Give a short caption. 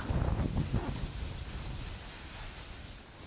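Wind buffeting the microphone, mixed with skis hissing and scraping over spring snow in a fast downhill run.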